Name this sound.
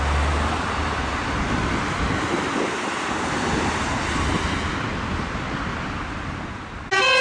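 siren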